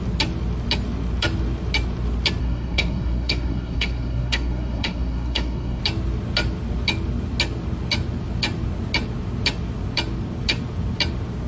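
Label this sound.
clock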